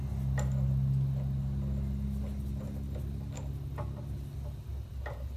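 Scattered light metallic clicks and taps from a drill chuck and tooling being handled and swapped on a milling machine spindle, over a steady low hum that fades about three seconds in.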